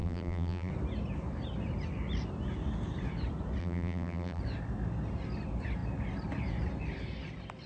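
Many birds calling at once, a busy chatter of short chirps and quick rising and falling notes, over a steady low rumble that eases off near the end.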